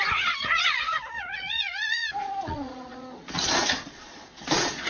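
Domestic cats yowling in a standoff, long wavering calls for about two and a half seconds. Then comes a cry falling in pitch, and two hisses about a second apart.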